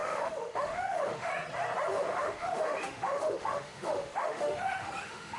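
Several dogs barking and yipping at once, short overlapping barks with no let-up.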